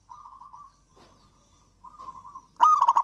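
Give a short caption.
Zebra dove (perkutut) singing.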